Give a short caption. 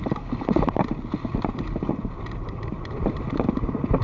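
Mountain bike rattling over a rough dirt trail.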